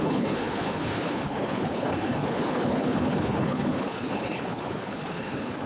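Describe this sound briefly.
Wind blowing across the microphone over choppy, whitecapped water, with waves washing.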